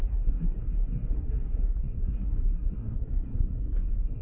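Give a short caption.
Steady low rumble of an N700S Shinkansen train running, heard from inside its onboard lavatory and washroom.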